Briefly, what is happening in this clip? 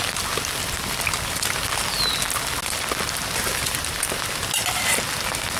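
Small wood campfire crackling.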